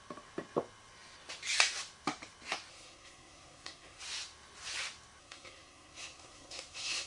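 Glued wooden boards knocking together, then one-handed bar clamps being fitted and squeezed tight on the stack: a few sharp knocks, a loud clatter about one and a half seconds in, then a string of short rasping ratchet strokes.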